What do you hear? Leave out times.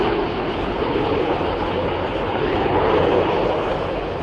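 Jet noise from a Boeing 787-9's Rolls-Royce Trent 1000 turbofans as the airliner passes low on final approach.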